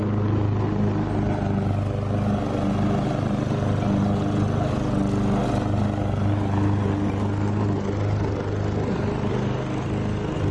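Gas walk-behind rotary lawn mower running steadily while cutting grass.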